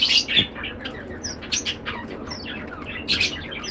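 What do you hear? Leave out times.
Small caged finches, strawberry finches (red avadavats) among them, chirping.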